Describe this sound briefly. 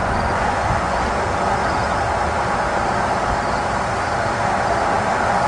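Steady outdoor background noise: an even hiss with a low, unsteady rumble under it, and no distinct events.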